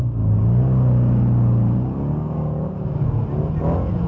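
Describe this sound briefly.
Rear-wheel-drive banger race cars' engines revving hard as they drive past through a bend, the pitch rising and falling as each car comes by, with a few short sharp knocks.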